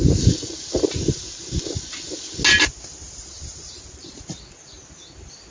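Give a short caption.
A metal cooking pot and utensils being handled.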